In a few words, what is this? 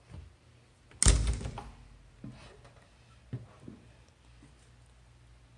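fire engine body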